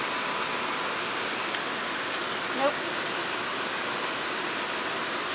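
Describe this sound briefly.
Steady, even rushing background noise.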